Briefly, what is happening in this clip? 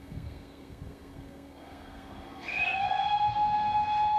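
Steam locomotive whistle from GWR 4200-class 2-8-0T No. 4277 'Hercules'.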